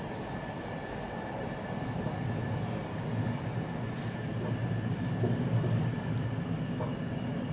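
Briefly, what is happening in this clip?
Interior running noise of an X10 electric commuter train in motion: a steady low rumble with a thin, steady whine above it and occasional faint clicks.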